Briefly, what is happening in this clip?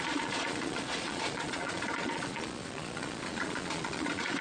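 African pygmy hedgehog running in a plastic exercise wheel.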